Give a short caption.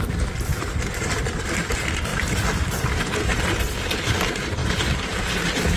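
A vehicle on the move.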